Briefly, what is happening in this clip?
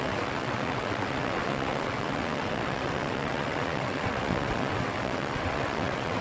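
Steady, even rush of breaking surf and wind, with no single wave crash standing out.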